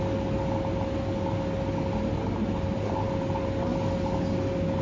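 Steady machine hum with a single unwavering mid-pitched tone running through it, like an appliance or ventilation unit running.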